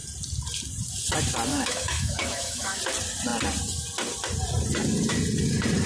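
Metal spatula scraping and clacking against a large shallow frying pan as meat is stir-fried, over a steady sizzle of frying. A quick run of sharp clacks comes from about a second in until near the middle.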